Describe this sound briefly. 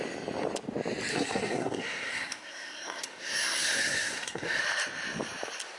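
Footsteps crunching on a stony, pebbly path, irregular clicks of stones underfoot.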